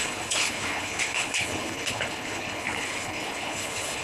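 A steel spatula clicks and scrapes against a kadhai about six times in the first two seconds of stirring. Under it is a steady sizzle of chopped onion and dried red chilli frying in mustard oil.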